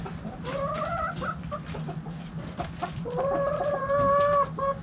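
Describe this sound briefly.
Backyard chickens clucking in a coop.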